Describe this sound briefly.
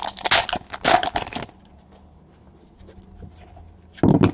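Cardboard trading cards being flipped through by hand: short papery rustles and slides.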